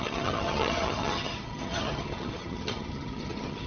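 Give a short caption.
Spatula knocking and scraping against a frying pan as an omelette's edges are loosened.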